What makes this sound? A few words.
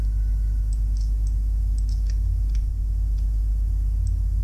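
computer mouse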